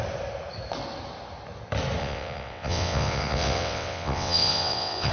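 Basketball bouncing on a hardwood gym floor: sharp thuds about a second apart, echoing in the large hall. A brief high sneaker squeak on the court near the end.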